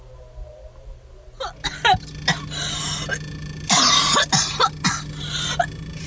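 A woman coughing in several harsh bursts, a coughing fit brought on by laughing hard, over a steady low hum.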